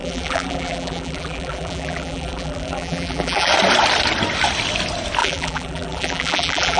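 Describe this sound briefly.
Pond water splashing as a hand-held dip net on a bamboo pole is worked in the water.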